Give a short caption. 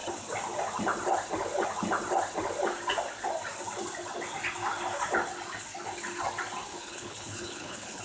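Bathtub filling from the tap: a steady rush of running water.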